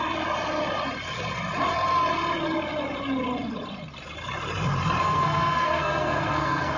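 Sonalika 35 DI tractor's diesel engine running under load as it pulls a trolley full of earth through loose sand. Its pitch dips and the sound drops about four seconds in, then climbs back.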